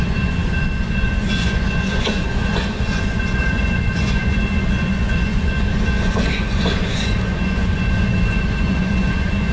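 Double-stack container train on well cars rolling slowly past at close range: a steady low rumble of wheels on rail with scattered clicks and clanks, more of them near the end, and a steady high-pitched tone above it.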